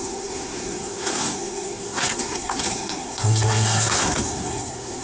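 Bench power supply being switched on: a few sharp clicks and knocks from switching and handling, then a low hum for about a second that ends with a click.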